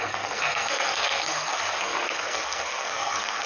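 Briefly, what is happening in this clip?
Breadcrumb-coated spinach (palak) cutlets deep-frying in hot oil in a kadai: a steady sizzle with scattered crackles and pops.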